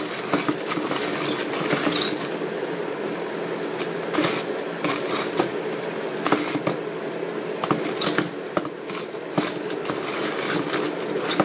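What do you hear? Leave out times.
Zassenhaus hand coffee mill being cranked steadily, its burrs crunching through medium-light roast coffee beans at the finest grind setting: a continuous grinding rasp dotted with sharp cracks as beans break.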